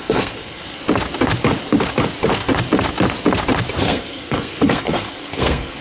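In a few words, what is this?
footsteps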